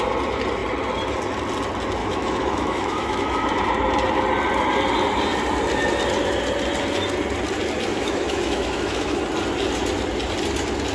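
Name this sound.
model train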